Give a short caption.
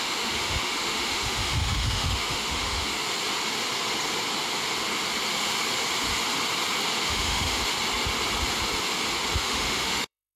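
Waterfall's falling water, a steady rushing hiss, with gusts of wind buffeting the microphone now and then.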